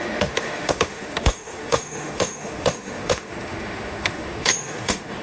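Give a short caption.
Hand hammer striking red-hot lawnmower-blade steel on a steel block anvil while the spear socket is folded into a cone.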